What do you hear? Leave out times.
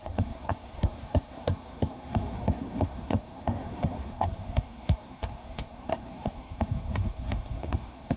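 Wooden pestle pounding in a clay mortar.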